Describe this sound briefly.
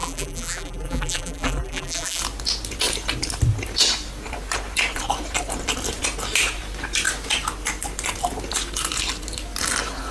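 Close-miked eating sounds: chewing and crunching with many irregular crackles and wet smacks, along with fingers mixing rice and crisp fried strands on a steel plate.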